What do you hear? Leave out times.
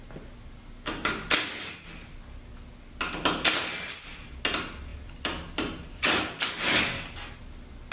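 3/8-inch 20-volt cordless impact gun with a T25 Torx bit run in many short trigger pulls, spinning out the valve body bolts of a 48RE transmission.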